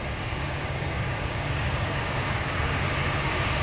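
Boeing 737-300's CFM56-3 turbofan engines at taxi power: a steady jet rumble and hiss that grows gradually louder as the airliner taxis closer.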